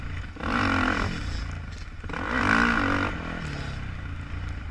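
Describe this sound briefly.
Dirt bike engine revving hard, its pitch climbing and dropping again and again as the rider works through the gears, with a steady rumble of wind buffeting on the helmet camera's microphone.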